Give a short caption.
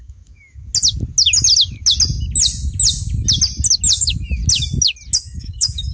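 Saffron finches singing: several phrases of fast, high chipping notes with pauses between them. A low rumble runs under the first two-thirds.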